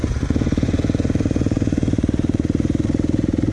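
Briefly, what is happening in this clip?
Dirt bike engine running under way.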